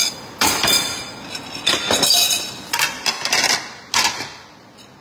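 Handling noise at a table: a run of sharp knocks and clatter as a plastic bag of food and a bowl are moved about. The noise dies away about four and a half seconds in.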